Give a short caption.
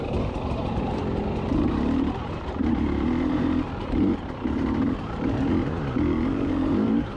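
KTM 300XC two-stroke dirt bike engine being ridden on and off the throttle.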